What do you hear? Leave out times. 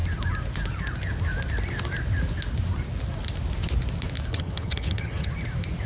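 A small twig campfire crackling.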